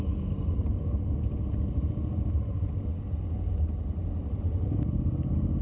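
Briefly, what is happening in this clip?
Honda NC700's parallel-twin engine at low speed.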